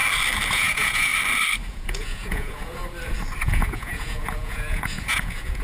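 Rope and metal rappel hardware being handled at a belay device: a rush of noise for the first couple of seconds, then scattered light clicks and rustling. Faint voices are heard under it.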